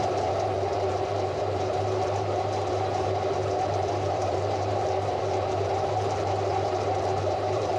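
Metal lathe switched on a moment in, then running steadily with its three-jaw chuck spinning, a constant motor hum under a steady whine from the headstock drive.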